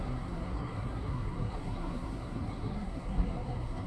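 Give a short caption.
Car cabin noise while driving slowly: a steady low rumble of engine and tyres heard from inside the car. Faint wavering tones come and go over the first two-thirds.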